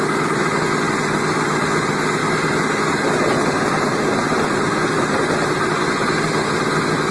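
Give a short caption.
Supercharged V8 boat engine running at a steady, unchanging speed while the boat is under way on the water.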